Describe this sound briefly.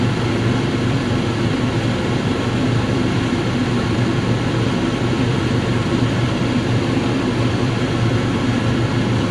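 Steady low mechanical hum in a kitchen.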